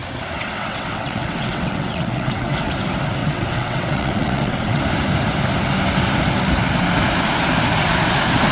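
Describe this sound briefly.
Four-wheel-drive vehicles fording a shallow river: engines running low and steady while water rushes and splashes around the wheels.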